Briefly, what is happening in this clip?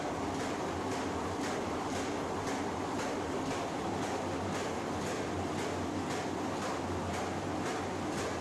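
Paper bag making machine running steadily.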